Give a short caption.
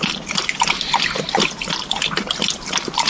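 A dog chewing: a faint run of quick, irregular crunches and clicks.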